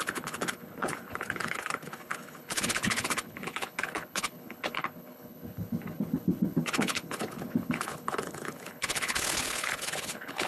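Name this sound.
scrubbing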